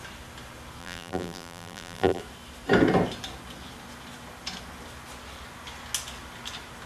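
Hand tool clinking and scraping on the Torx retaining screw of a brake rotor at the wheel hub as the screw is driven back in: a few short metal knocks, the loudest about two and a half seconds in, then a couple of faint clicks.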